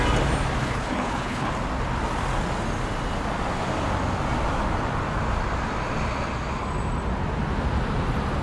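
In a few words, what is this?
train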